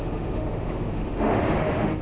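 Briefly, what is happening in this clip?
MAN LE280B 4x4 truck's diesel engine running steadily while driving.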